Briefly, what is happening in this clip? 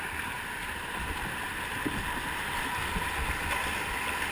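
Rushing whitewater of a small river rapid, a steady hiss that grows louder as the canoe runs down into the falls, with scattered low thumps.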